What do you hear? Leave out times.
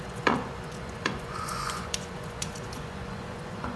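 Spatula pressing and smoothing a sticky cooked date mixture into a glass dish: faint squishing, with a few light taps and scrapes of the spatula against the glass.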